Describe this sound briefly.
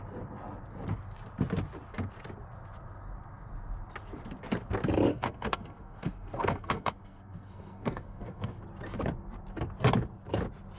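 Hard plastic cargo-floor panels and the tool tray of a 2017 Toyota Highlander being handled and fitted back into the rear cargo well: repeated knocks, clacks and clicks of plastic on plastic.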